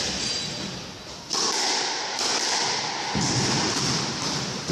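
Squash rally: the ball struck by rackets and hitting the court walls, about four sharp hits each with a short echoing decay, and a brief high squeak right after the loudest hit near the end.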